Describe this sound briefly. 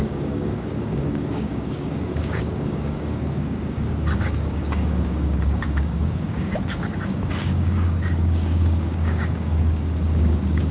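Night insects chirping steadily in a continuous high-pitched drone, with a low rumble underneath and a few faint rustles and clicks of movement in dry leaves.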